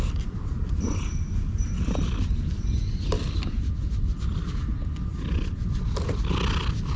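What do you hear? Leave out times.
Tabby cat purring steadily, close up, as it is stroked on the head. Occasional brief handling noises over it.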